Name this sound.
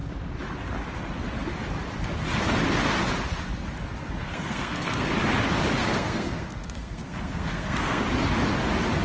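surf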